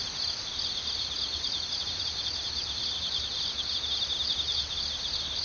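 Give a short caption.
Chorus of field insects trilling in a continuous high-pitched buzz.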